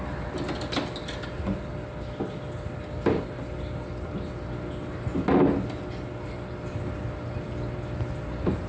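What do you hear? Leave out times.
Submersible aquarium powerhead pump running with a steady hum as it drives a home-made gravel vacuum. Scattered knocks and clunks come as the vacuum is moved around the tank.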